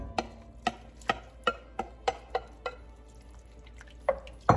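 Wooden spoon tapping and scraping roasted vegetables out of a glass bowl into a pot of soup: a quick run of sharp taps, about three a second, then two louder knocks near the end.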